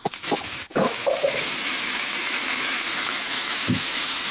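Smash-burger beef patties sizzling as they fry in a hot pan, a steady hiss, with a few light clicks in the first second or so.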